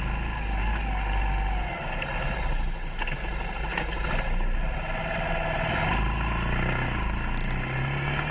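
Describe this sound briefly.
Suzuki DR200's single-cylinder four-stroke engine pulling along a dirt trail, its revs rising and falling as the rider throttles on and off. Under it there is a heavy low rumble and scattered sharp knocks from the bike bouncing over the ground.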